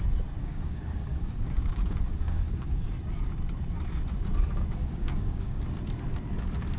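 Wind buffeting the microphone: a low, uneven rumble, with a few faint clicks near the end.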